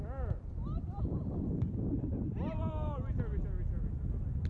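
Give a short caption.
Wind buffeting the microphone with a steady low rumble, while volleyball players shout two calls during a rally.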